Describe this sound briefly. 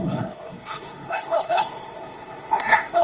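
Flock of whooper swans calling, with many short honking calls overlapping. A low background rush lies under them for the first two-thirds.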